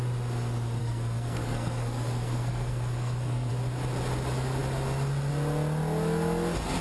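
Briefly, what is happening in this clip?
Sports car engine running under load, heard from inside the cabin.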